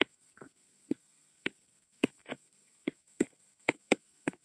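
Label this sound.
stylus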